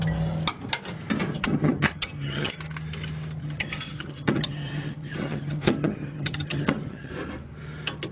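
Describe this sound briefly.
A wrench working on the rear leaf-spring shackle bolt, with an irregular run of metallic clicks and clinks. These go with loosening the bolt so the spring end can be rotated into place.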